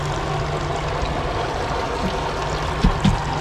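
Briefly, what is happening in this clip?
Water lapping and splashing against the stern and outboard lower units of a fishing boat sitting on calm sea, over a steady low hum.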